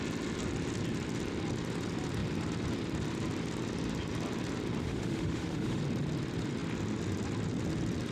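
A model aircraft engine droning in the air, heard under a steady low rumble.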